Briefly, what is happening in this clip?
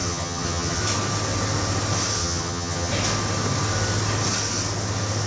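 UV flatbed inkjet printer printing.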